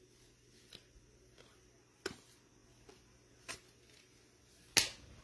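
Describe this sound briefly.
Glossy Select football trading cards being flipped through and handled: a handful of separate sharp clicks and snaps as cards are slid and tapped.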